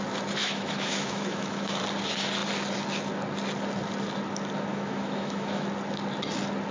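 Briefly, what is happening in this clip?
Baked semolina focaccine being torn apart by hand, the crust crackling with a continuous rustle and scattered sharp crackles, over a steady low hum.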